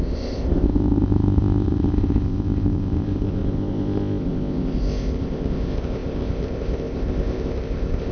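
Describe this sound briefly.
BMW R1250 GS Adventure's boxer-twin engine running under way through a Remus Hawk slip-on silencer, with steady low wind rumble.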